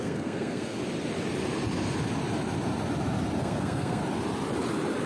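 Sea surf washing in over a flat sandy beach: a steady rush of foaming wave wash over the sand.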